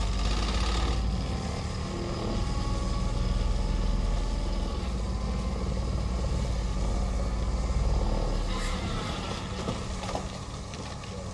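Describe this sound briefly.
Excavator diesel engine running under load while an Xcentric Ripper XR30 vibratory ripper attachment works into a rock face.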